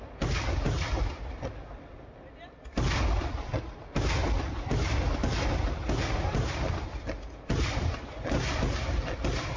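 Fireworks (vedikkettu) exploding: a rapid run of loud bangs, about a dozen, each trailing a rumbling echo. There is a short lull about one and a half seconds in before the bangs resume in quick succession.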